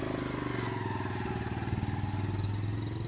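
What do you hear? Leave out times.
Motorcycle engine running close by as the bike pulls away.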